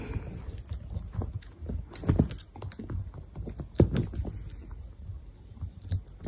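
Irregular light clicks and taps of a white-bellied caique's beak working a small plastic toy figure, with a few louder knocks of the toy scattered through.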